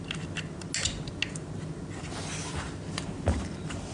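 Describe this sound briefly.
Handling noises from a red aluminium Unikorn mechanical keyboard as its USB cable is plugged in and the case is set in place on a cloth desk mat: scattered light clicks and knocks with a couple of short rustling sweeps.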